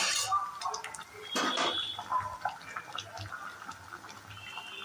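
Sweet tomato chutney, finished cooking, simmering in a pan with faint bubbling and small pops. Two sharp knocks come at the start and about a second and a half later.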